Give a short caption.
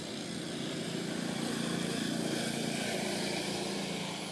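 Distant aircraft passing overhead.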